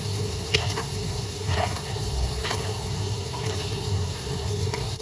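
Cold tap water running into a bowl of rice while a hand swishes and rubs the grains, with a soft splash about once a second.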